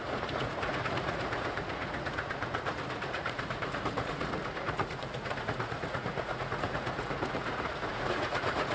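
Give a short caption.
Jenz HEM 593 Cobra truck-mounted wood chipper chipping branches and conifer brushwood, its engine running under load. The cutting makes a steady, dense rattle of rapid cracks with no let-up.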